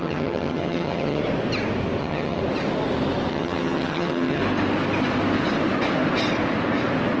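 A small hatchback car driving past close by on a street, its tyre and engine noise swelling from about three and a half seconds in as it goes by.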